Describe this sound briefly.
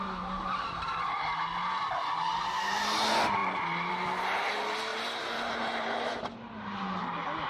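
Mitsubishi Lancer Evolution's turbocharged four-cylinder engine revving up and down over and over as the car's tyres squeal on concrete through tight slalom turns. The squeal runs almost continuously, breaking off briefly a few times between turns.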